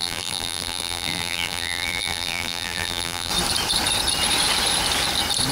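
Insects, crickets by the sound of it, chirring steadily in a high, even drone, with a few short warbling chirps about one and a half seconds in.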